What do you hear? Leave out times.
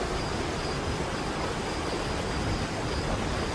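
Waterfall: a steady, unbroken rush of falling water, with a faint high note running through it.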